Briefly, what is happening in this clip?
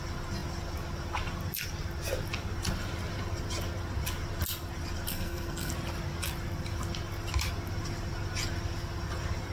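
Close-miked eating sounds: fingers gathering rice on a wooden tray.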